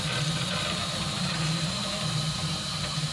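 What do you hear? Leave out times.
CoreXY 3D printer printing.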